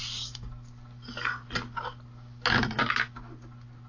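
Sheet of lightweight copy paper being folded and smoothed, and thin deco foil handled: faint rustling, with a short louder crinkle about three seconds in.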